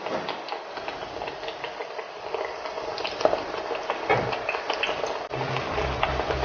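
Eggplant slices deep-frying in hot oil: a steady sizzle with many small crackling pops.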